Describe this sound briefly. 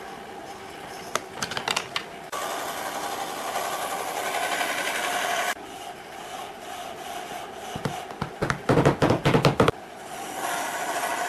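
Tools working wood: long stretches of steady rubbing or scraping.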